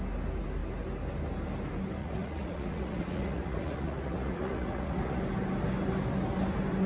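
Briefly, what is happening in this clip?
Passenger carriages of a locomotive-hauled V/Line train rolling past, wheels running on the rails.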